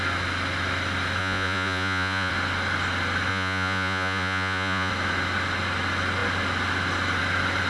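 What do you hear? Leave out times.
Cessna 150's four-cylinder Continental O-200 engine and propeller droning steadily in flight, heard from inside the cabin with a strong low hum.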